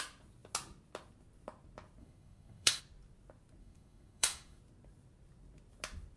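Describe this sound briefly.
Plastic back cover of a Samsung Galaxy S4 Active snapping into place as thumbs press around the phone's edge: about a dozen sharp clicks at uneven intervals.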